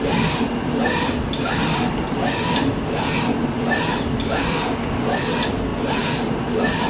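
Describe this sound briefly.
UV flatbed inkjet printer running a print job.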